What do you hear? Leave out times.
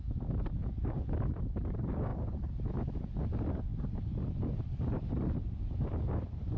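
Strong wind buffeting the microphone in irregular gusts, with ocean surf underneath.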